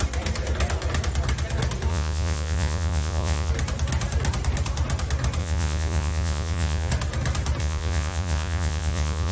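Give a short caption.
Speed bag being punched at high speed, rebounding off its wooden platform in a steady, very fast drumming rattle that keeps up without a pause.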